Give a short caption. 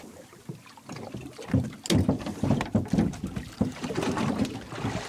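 Scattered knocks and clicks from handling fishing gear on a small boat.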